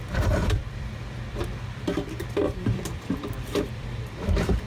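Handling noise from fingers moving a thin gold chain and hoop earrings close to a phone microphone: about six irregular soft bumps and rubs over a steady low hum.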